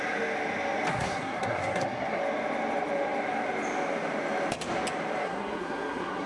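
Blast cabinet's dust-collector fan running with a steady rushing hum, with a few sharp metallic knocks as the cast-aluminum end bell is handled and lifted out of the cabinet, the loudest a little before the end.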